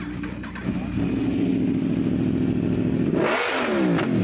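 Yamaha R1 superbike's inline-four engine running, getting louder about a second in, then revved once sharply near the end, the revs falling quickly back toward idle.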